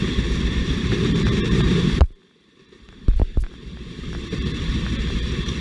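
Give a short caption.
Motor jigger's engine running steadily as the rail trolley travels along the track.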